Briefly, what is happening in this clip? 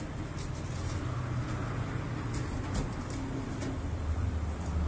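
Steady background rumble of a working fish shop, with scattered clicks and knocks as trout are handled and cut.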